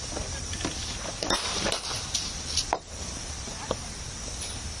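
Three sharp knocks of a cricket bat hitting balls in the practice nets: two about half a second apart one and a half seconds in, and a ringing one near the three-second mark.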